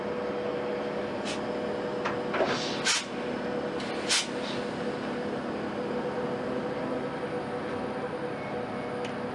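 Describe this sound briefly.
Heavy diesel engine running steadily at a constant pitch while a crane holds a large steel crane section on chains.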